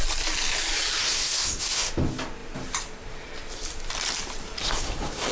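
Plastic packaging crinkling and tearing as it is handled and pulled off, loudest in the first two seconds, then softer rustles and small crackles.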